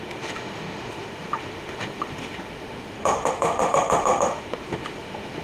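Metal spoon stirring rice-flour batter in a stainless steel mixing bowl: faint scraping ticks, then a quick run of about nine sharp clinks of the spoon against the bowl, each ringing briefly.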